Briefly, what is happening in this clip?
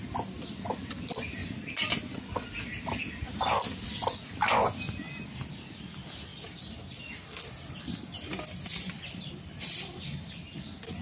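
Fresh green bean pods being snapped and split by hand: scattered small, sharp snaps and clicks at irregular moments.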